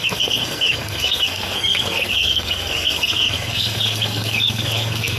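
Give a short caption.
A crowded flock of young chicks peeping continuously, many short, high, falling cheeps overlapping at once.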